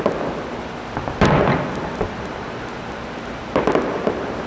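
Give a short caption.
Aerial fireworks shells bursting in a display.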